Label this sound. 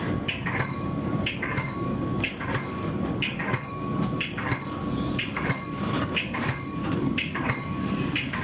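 train bell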